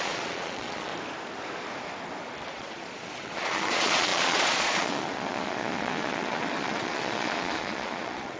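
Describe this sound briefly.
Small ocean waves breaking and washing up on a sandy beach.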